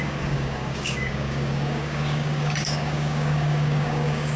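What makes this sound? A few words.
washing machine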